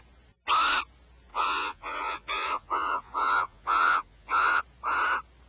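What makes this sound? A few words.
barn owl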